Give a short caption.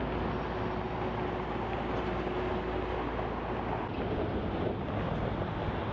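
Airliner jet engines running: a steady, loud rushing noise with a faint constant hum.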